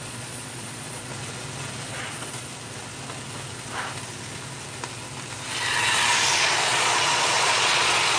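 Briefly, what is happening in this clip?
Diced chicken and peppers frying in a large skillet.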